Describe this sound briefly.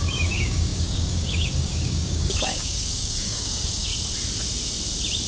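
Summer woodland ambience.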